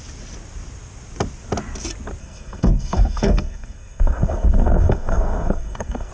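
Clunks and knocks of gear being handled against a plastic fishing kayak's hull: scattered sharp knocks, two heavy thumps about two and a half and three and a half seconds in, then a longer stretch of bumping and rustling, and a last knock near the end.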